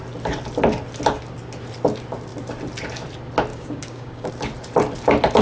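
Wooden spoon mashing a thick paste of tomato paste, garlic and softened butter in a glass bowl: irregular wet squishes and scrapes, coming closer together near the end.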